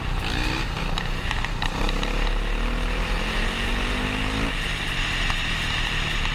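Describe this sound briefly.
Dirt bike engines running under way in a group, revving up several times with the pitch rising, heard from a helmet-mounted camera with heavy wind rumble over the microphone.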